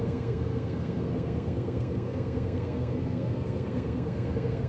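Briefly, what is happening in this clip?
A vehicle's engine running under way: a steady low rumble whose pitch rises and drops several times as it changes speed.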